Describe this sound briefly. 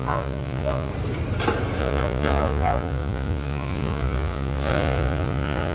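City street traffic: a steady low rumble of passing vehicles.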